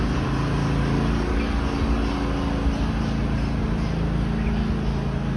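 Outdoor ambience: faint, repeated high chirping over a steady low rumble.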